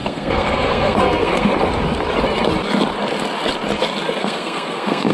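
Mountain bike ridden through tall grass: stalks swishing against the wheels, frame and rider's legs, with irregular knocks and rattles from the bike bumping over rough ground, a few louder ones near the end. The swishing grows louder about half a second in.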